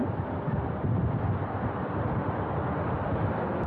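Steady rush of wind over the camera microphone on a road bike moving at about 30 km/h, with the road bike's tyre and road noise underneath.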